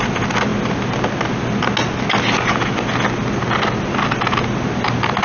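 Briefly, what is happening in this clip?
Scrapbook paper being handled and cut with scissors: irregular rustles, light taps and snips.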